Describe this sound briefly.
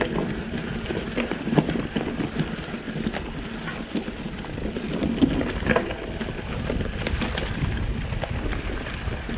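E-mountain bike rolling down a dry trail of volcanic rock and pine needles: steady tyre noise on the loose ground with constant rattles and clicks from the bike over bumps. Now and then a sharper knock.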